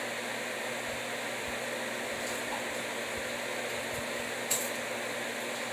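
Steady whir of a running electric fan with a low hum under it, and one light click about four and a half seconds in.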